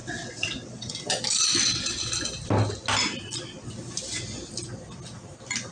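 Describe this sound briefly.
A drinking glass set down on a serving tray.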